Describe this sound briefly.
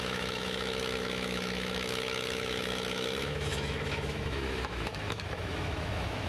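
Antique farm tractor's engine running steadily under heavy load as it drags a weight sled in a tractor pull.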